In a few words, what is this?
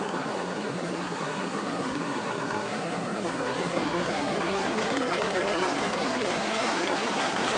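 aircraft engine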